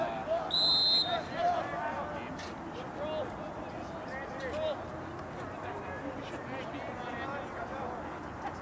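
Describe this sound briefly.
Players and spectators calling and shouting across an open lacrosse field.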